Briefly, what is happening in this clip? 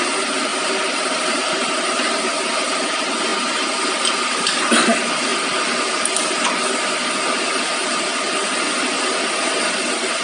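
A few sharp metal clinks as a spanner turns and knocks against the bolts of a sanding-belt tensioner arm.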